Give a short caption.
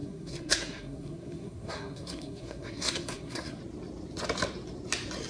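A small paper instruction booklet being handled and its pages turned: several soft, short rustles and page flicks over a quiet room.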